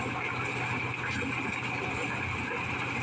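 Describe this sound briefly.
Mobile corn sheller running steadily under load, its engine and threshing drum working as whole unhusked corn cobs are fed into the hopper and kernels pour out of the chutes into plastic basins.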